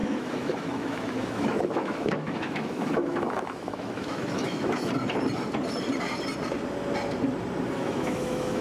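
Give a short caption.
Hydraulic excavator working: engine and hydraulics running steadily, with metallic squeals, clanks and knocks as the machine moves and handles stone and soil.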